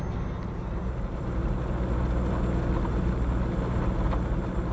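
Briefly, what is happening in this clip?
Semi truck's diesel engine running steadily at highway speed, with road and wind noise heard from inside the cab.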